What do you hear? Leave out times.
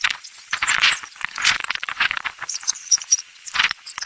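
A bathing sponge rubbing over egg-coated hair to roll it into dreadlocks.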